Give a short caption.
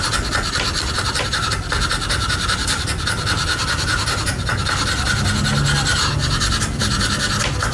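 Hand chisel paring wood.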